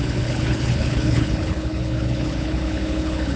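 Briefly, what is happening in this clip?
Bobcat T66 compact track loader's diesel engine running steadily, its note changing a few times as the boom lifts a heavy strapped oak log.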